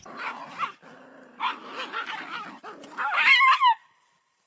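A dog barking and yelping, the calls loudest and shrillest near the end before cutting off suddenly.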